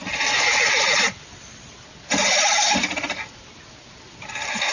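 A cat asleep on its back snoring: three snores about two seconds apart, each lasting about a second, the middle one loudest.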